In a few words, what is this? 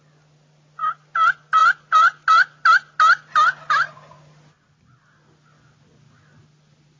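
turkey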